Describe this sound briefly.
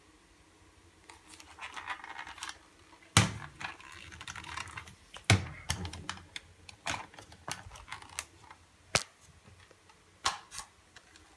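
Handling noise from a plastic hand-held hair dryer being turned over in the hands, not yet running: irregular clicks and knocks with short stretches of rubbing and scratching.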